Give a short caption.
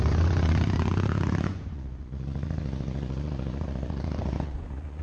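Yamaha Road Star 1600's air-cooled V-twin through a Danmoto Highwayman 2-into-1 exhaust.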